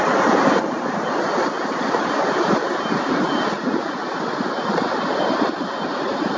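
Airbus A321neo airliner with Pratt & Whitney geared turbofan engines passing overhead: a steady, broad rush of jet noise.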